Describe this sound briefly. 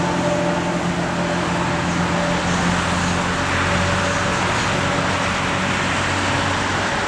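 Road traffic going by: a steady rush of tyre and engine noise.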